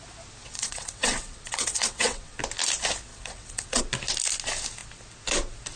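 Hands pressing and squeezing thick black slime, giving an irregular run of sticky crackles and pops that starts about half a second in, with the loudest pops near the middle and end.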